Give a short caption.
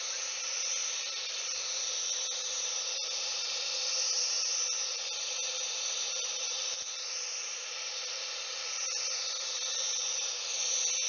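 Spray paint hissing steadily as it is sprayed onto the lantern's metal parts, the hiss shifting a little in tone as the spray sweeps across them.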